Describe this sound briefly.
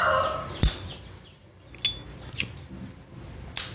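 Sharp metallic clicks from an S.T. Dupont Line 2 lighter's lid being worked.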